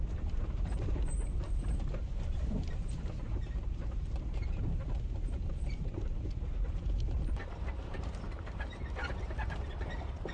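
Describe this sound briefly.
Cabin noise of a truck on 37-inch off-road tyres driving slowly over a rough, rutted dirt forest road. A steady low rumble runs throughout, with frequent short knocks and rattles as the suspension and interior take the bumps.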